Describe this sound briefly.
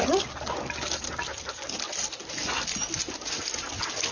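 Dogs whining and whimpering close by, in short calls that slide up and down in pitch, with scattered short clicks between them.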